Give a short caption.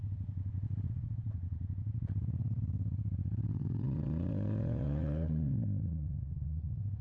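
Motorcycle engine running on the road.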